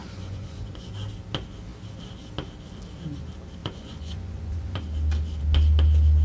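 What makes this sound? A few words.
paper handling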